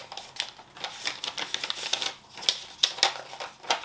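Folded slips of paper being unfolded and handled, giving irregular crisp rustles and crackles, with a sharp one at the start.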